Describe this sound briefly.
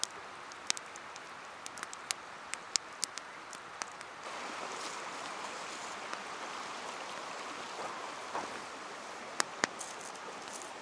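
Steady rain falling, with many irregular sharp drop hits over it.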